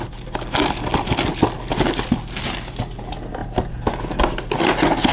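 Hands opening a cardboard trading-card blaster box and pulling out the plastic-wrapped packs: crinkling and rustling, with scattered sharp taps that are loudest near the end.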